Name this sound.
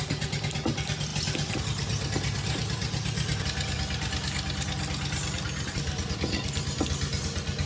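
spoon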